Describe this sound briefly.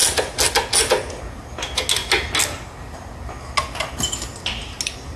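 Ratchet wrench clicking in irregular runs as it cranks down the bolt of a homemade valve-depressing tool, pushing the engine's valves down.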